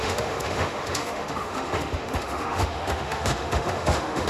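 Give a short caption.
Bachmann G scale Thomas the Tank Engine model train running along the track pulling wagons: a steady rolling rumble with frequent sharp clicks from wheels crossing the rail joints.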